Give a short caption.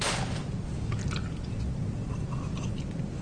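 A blade cutting through the neck skin and cartilage of a raw chicken.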